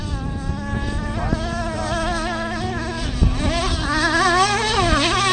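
Small engine of a radio-controlled truck buzzing as it drives, its revs rising and falling throughout.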